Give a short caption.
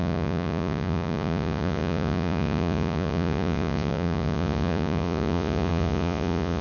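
JCB backhoe loader's diesel engine working under load as it pushes and levels dirt with its front bucket, the engine note dropping and rising a few times.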